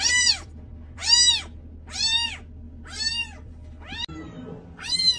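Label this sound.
cat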